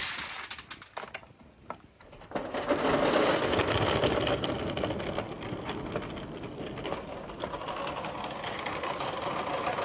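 A crateful of small coloured balls is poured into a long rain-gutter marble run. They clatter and roll down the gutter together in a dense, continuous rattle that starts about two seconds in.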